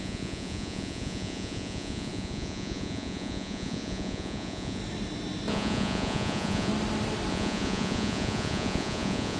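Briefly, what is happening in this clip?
Passenger train running beside the platform.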